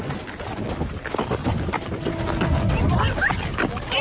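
Footsteps of people running on pavement, a series of irregular thuds, mixed with knocks and rustle from a handheld camera carried at a run.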